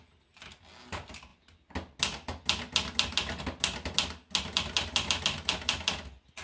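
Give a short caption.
PMC Elite 44 portable manual typewriter.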